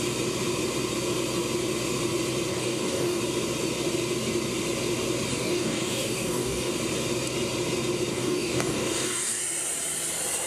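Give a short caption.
Sandblaster nozzle blasting grit against a stencil on the marble memorial wall, cutting the engraved names: a loud, steady high hiss.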